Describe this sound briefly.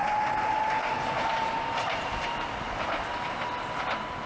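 Norristown High Speed Line N-5 electric rail car pulling away, its traction motors giving a whine that rises steadily in pitch as it gathers speed. Wheels click over rail joints, and the sound fades as the car recedes.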